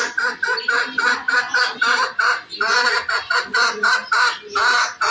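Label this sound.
poultry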